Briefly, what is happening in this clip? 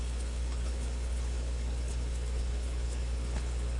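Steady electrical hum with a ladder of evenly spaced overtones: the background hum of the recording microphone's line.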